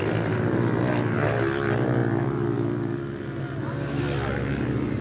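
Several pit bike engines running hard together, a loud overlapping buzz whose pitch rises and falls as the riders open and close the throttle.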